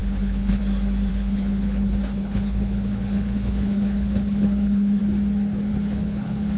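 Train running along the track, heard from its front end: a steady low rumble with a strong unbroken hum that swells a little in level.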